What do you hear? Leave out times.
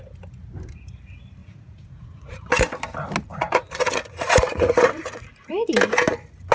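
Steel tongs clinking and scraping against a tin-can crucible and the galvanized bucket furnace as the crucible of molten aluminum is lifted out and poured into a sand mould.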